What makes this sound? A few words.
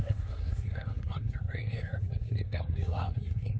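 UTV engine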